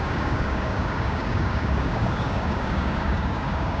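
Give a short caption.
Diesel freight locomotives rumbling as the train approaches, the sound building slightly.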